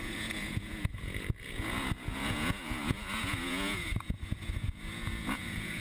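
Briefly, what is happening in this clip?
Motocross bike engine revving hard, climbing and dropping in pitch again and again as the rider accelerates and shifts around the track, heard from a camera mounted on the bike's handlebars, with frequent knocks and rattles as the bike jolts over the rough dirt.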